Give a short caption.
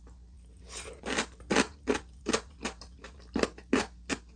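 Close-up mukbang eating sounds of instant ramyeon and radish kimchi.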